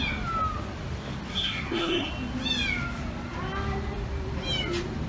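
A kitten meowing: four high-pitched mews, each falling in pitch, over a steady low background rumble.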